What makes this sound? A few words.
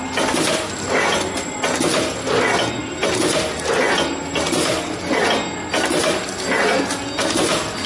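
packing machine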